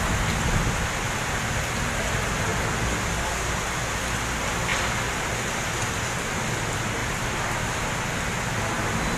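Heavy typhoon rain falling in a steady hiss, with gusting wind making an uneven low rumble underneath.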